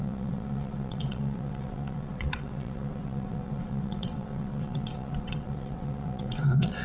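Scattered computer mouse and keyboard clicks, single or in quick pairs about once a second, over a steady low hum; a short louder sound near the end.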